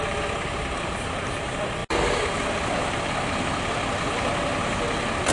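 Fire engine's diesel engine idling steadily, with one sharp thump near the end.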